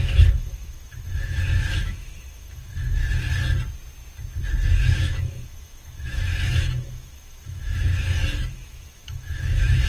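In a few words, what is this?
file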